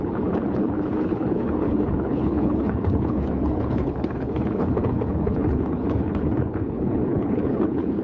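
Steady running noise of a ride-on miniature train rolling along the track, with many irregular clicks of steel wheels over rail joints and switches.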